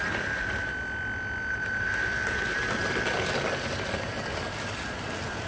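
Small electric drive motor of a WPL B1 6x6 RC truck whining at one steady high pitch as the truck drives along towing a second RC vehicle; the whine fades over the second half as the truck moves away.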